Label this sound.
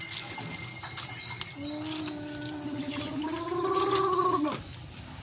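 voice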